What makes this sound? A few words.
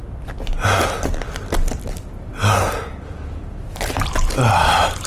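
human voice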